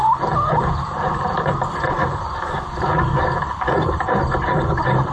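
A ratchet wrench clicking in short, irregular runs as a bolt on a tractor's hydraulic coupler bracket is tightened. There is a short rising squeak just after the start.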